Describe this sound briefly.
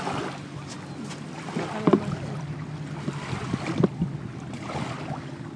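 Small waves lapping and washing onto a sandy lake shore, with a steady low hum underneath and a few soft knocks.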